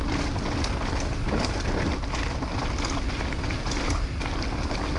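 Mountain bike riding down over a root section: the tyres rumble and the bike rattles and knocks over the roots, with wind rushing over the GoPro's microphone.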